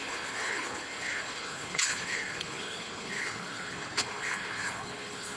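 Crows cawing over and over, about once a second, with one sharp click about one and a half seconds in, the loudest sound.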